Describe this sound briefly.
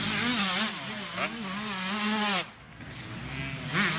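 Motocross dirt bikes racing past one after another, their engines revving up and falling back again and again as riders work the throttle through the turn.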